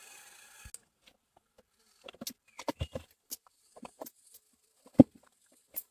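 Dry leaves and twigs crackling and snapping underfoot and against the body as a person moves through tangled dead branches, in irregular clusters, with one loud sharp snap a little past four and a half seconds in. A faint steady hiss of forest background cuts off about half a second in.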